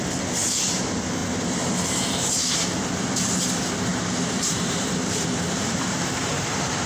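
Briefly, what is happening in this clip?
Inside a moving Purple Line subway car: the steady running rumble of the train on the rails.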